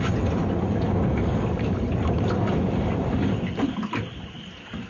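Motorboat running at speed over choppy water, a rough rushing noise of hull, spray and wind. About three and a half seconds in it drops away to quieter sound with a few scattered clicks and a faint steady high tone.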